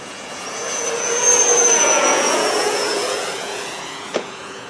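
A 90 mm electric ducted-fan glider making a fly-by. The fan's whine swells to a peak about two seconds in, then fades as its pitch drops while it passes. A single sharp click comes near the end.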